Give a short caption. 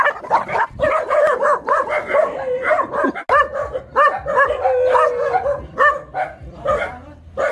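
Dogs yelping and barking in fright at a fake tiger toy. First come long, wavering cries.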